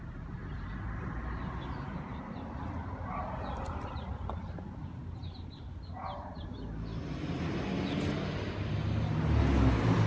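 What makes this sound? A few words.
car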